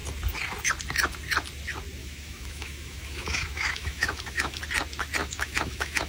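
Cat chewing on a thin cable: faint, quick clicks of teeth on the cable, a few a second, cutting off near the end.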